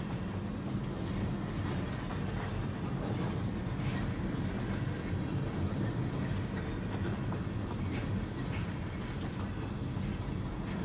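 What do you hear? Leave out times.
Freight train's gondola cars rolling past: a steady rumble of steel wheels on the rails, with scattered faint clicks.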